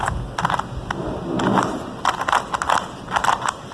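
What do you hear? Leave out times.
Plastic 3x3 Rubik's cube being twisted through an algorithm: a quick, uneven run of light clicks and clacks as the layers turn.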